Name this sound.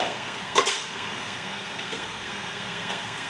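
kitchen utensils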